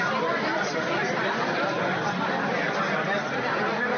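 Crowd chatter: many people talking at once in a packed hall, a steady babble of overlapping conversations.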